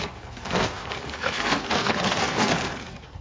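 Paper wrapping crinkling and rustling as it is pulled back off a framed painting, dying away a little after two and a half seconds in.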